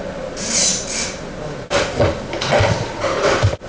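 Handling noise as the recording camera is picked up and moved. A soft rustle about half a second in is followed by a run of knocks and clicks, the loudest near the middle.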